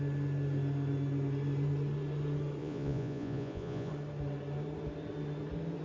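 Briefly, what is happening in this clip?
Rainbow water-filter vacuum cleaner running, its motor and carpet power nozzle giving a steady hum.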